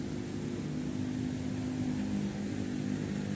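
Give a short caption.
A steady low engine drone, holding a few low pitches that shift slightly, over general outdoor background noise.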